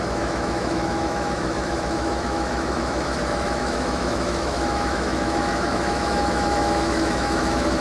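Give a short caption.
Victorian Railways T class diesel-electric locomotive T364 hauling a container train slowly into the platform. Its engine grows steadily louder as it approaches and passes close by, with a steady ringing tone held over the engine noise.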